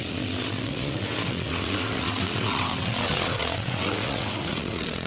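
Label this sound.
dirt bike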